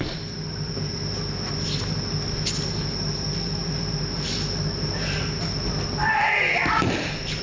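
Aikido throws and breakfalls on tatami: a few soft thuds over a steady hall hum, then a shout about six seconds in and a sharp slap of a body hitting the mat just after.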